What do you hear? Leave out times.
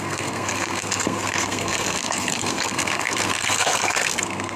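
Cardboard box and clear plastic wrapping crinkling and rustling as a ball bearing is pulled out of its packaging.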